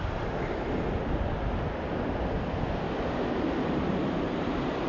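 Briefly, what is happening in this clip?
Small surf waves breaking and washing up the shore.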